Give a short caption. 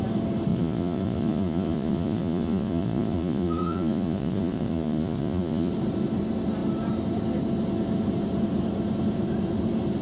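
Mercedes-Benz OM457hLA six-cylinder turbodiesel of a stationary articulated Conecto G bus idling steadily.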